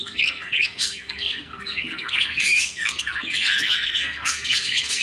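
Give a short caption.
A group of caged budgerigars chattering and warbling without pause, a dense run of high chirps and squawks.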